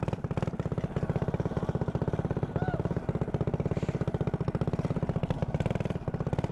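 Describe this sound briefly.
Mini bike's small engine running close up while being ridden, with a rapid, even pulsing beat.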